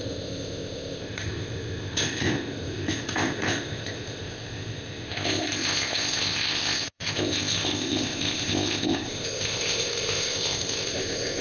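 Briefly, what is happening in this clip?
Onion, green chilli and tomato sizzling in hot oil inside a small clay kulhad over a gas burner.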